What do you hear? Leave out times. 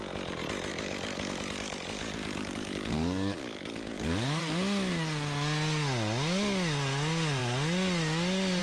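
Gas chainsaw cutting into an oak limb.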